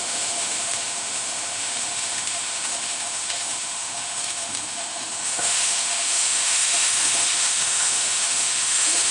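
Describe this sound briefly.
Sliced onion and garlic sizzling in hot oil in a nonstick wok, stirred with a slotted spatula.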